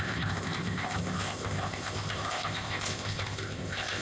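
Small wheeled competition robot's electric drive motors whirring as it drives across a wooden floor, with many scattered clicks and rattles, over a steady low hum.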